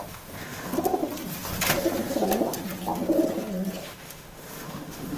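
Domestic high-flying pigeons cooing, several low, rolling coos one after another, with a single sharp click a little over one and a half seconds in.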